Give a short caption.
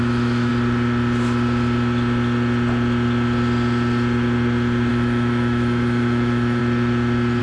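Steady electrical mains hum, a constant low buzz with several fixed overtones that does not change, with a couple of faint ticks.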